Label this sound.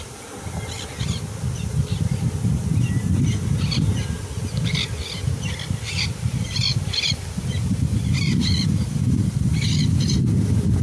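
bird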